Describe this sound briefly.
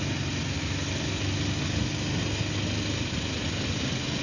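Motorcycle engine running as the bike is ridden along a winding road.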